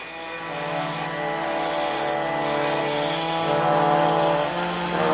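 Background score: a sustained orchestral chord swelling in, held steady, then moving to a new chord about four and a half seconds in.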